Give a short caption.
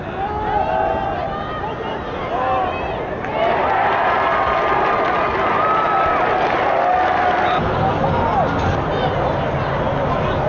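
Football game crowd noise.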